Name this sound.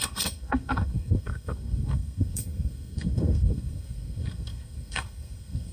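rifle bolt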